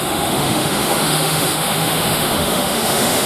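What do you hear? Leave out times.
Double-decker bus engine running as the bus pulls away, over a steady rush of street noise.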